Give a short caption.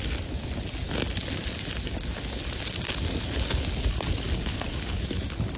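Wood campfire crackling with scattered pops.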